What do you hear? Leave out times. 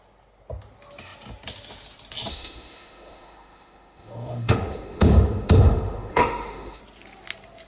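Things being handled on a kitchen countertop.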